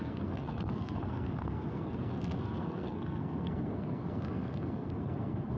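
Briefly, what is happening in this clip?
Choppy sea water sloshing and splashing close to the microphone over a steady low rumble, with scattered sharp splashes.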